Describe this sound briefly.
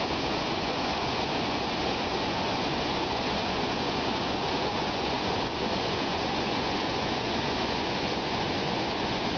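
A large, high-volume waterfall: a wide river pouring over rocks and churning into white water, a loud, steady, unbroken rush.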